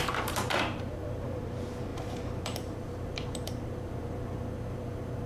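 Rapid typing on a computer keyboard for about the first second, then a few single mouse clicks, some in quick succession, over a faint steady hum.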